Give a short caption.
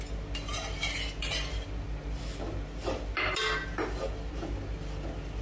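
Steel spoon scraping and clinking against a metal pot, stirring lumps of jaggery into melted ghee.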